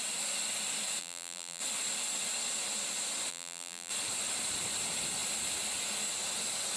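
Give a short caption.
Steady hissing, rushing noise of a narrow-gauge steam train.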